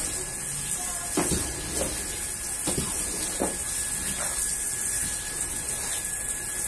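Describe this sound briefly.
Water spraying onto a wet rug while a rubber squeegee is pushed across the pile, sweeping soapy water off it: a steady hiss of spray and running water, with a few soft scrapes and knocks.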